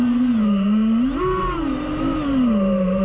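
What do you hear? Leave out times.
DJI FPV drone's motors and propellers whining.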